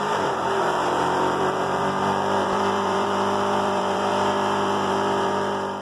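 Car engine held at high revs during a burnout, with a steady hiss of spinning tyres; the sound cuts off suddenly about six seconds in.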